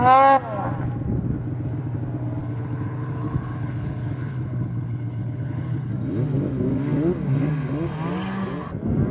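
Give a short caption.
Snowmobile engines revving up and easing off again and again.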